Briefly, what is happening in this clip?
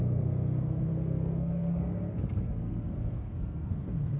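Mustang GT's 4.6-litre three-valve V8 accelerating in third gear through Pypes Violator axle-back mufflers, heard from inside the cabin.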